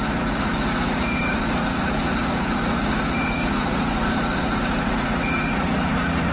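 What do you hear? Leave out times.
Portable generator engine running steadily, with a handheld CT-580 carbon monoxide meter sounding its alarm.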